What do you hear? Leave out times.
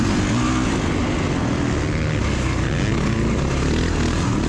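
2022 Kawasaki KX450's single-cylinder four-stroke engine revving hard on and off the throttle through a motocross race lap, heard from a camera mounted on the bike. Its pitch climbs and falls again and again as the rider accelerates, shifts and backs off for corners.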